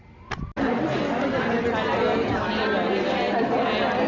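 Crowd chatter: many students talking at once in a large, echoing lecture hall. The babble starts abruptly just under a second in, after a brief near-quiet moment with a single click.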